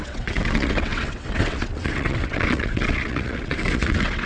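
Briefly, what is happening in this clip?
Mountain bike descending a rough dirt trail, heard from a camera on the rider: tyres rumbling over dirt and roots, with a constant fast clattering rattle of chain and frame and wind buffeting the microphone.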